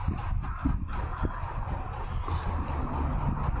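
Low rumble with irregular soft taps and knocks.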